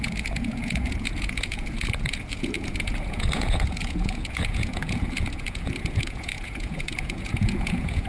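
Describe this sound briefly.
Underwater sound heard through a GoPro's waterproof housing: a muffled low rush of moving water with many scattered clicks and pops, a few louder ones along the way.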